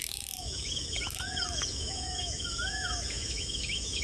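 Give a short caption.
Steady high-pitched chirring of insects with a bird repeating a short whistled call in two runs.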